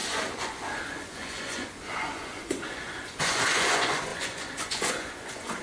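Sand and gravel bedding mix poured from a bag under a flagstone propped on edge, a short rush of grit about three and a half seconds in, with light scrapes and a click of stone before and after.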